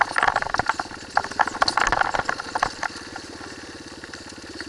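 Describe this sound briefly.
Single-cylinder enduro motorcycle running low and steady while riding a rocky trail, broken by bursts of sharp knocking and rattling as it goes over rocks.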